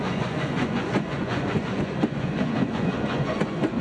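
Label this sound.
steam train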